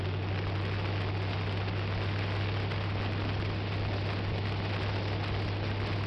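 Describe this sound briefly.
Street-legal USAC sprint car's V8, with eight open intake stacks, running steadily at cruising speed under heavy wind buffeting on the microphone.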